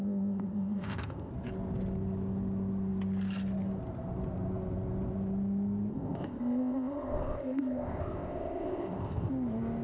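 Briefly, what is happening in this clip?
Tuned BMW 1M Coupé's twin-turbo straight-six heard from inside the cabin while lapping a circuit.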